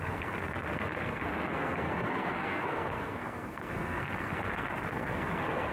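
Rough sea surging and breaking, a steady rushing noise, heard through an old off-air radio recording with its muffled, narrow sound.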